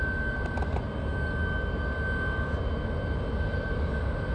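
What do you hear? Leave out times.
Airbus A330-300's turbofan engines running during a ground engine test: a steady high whine over a low rumble, slowly growing a little louder.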